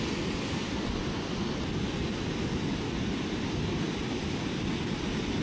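Steady rush of water pouring through a dam's spillway gates, a constant low roar with no breaks.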